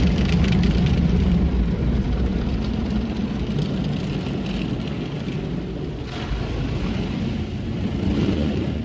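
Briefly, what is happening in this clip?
Automatic car wash jets spraying water hard against a car's windshield and body, heard from inside the car as a loud, steady rushing spatter.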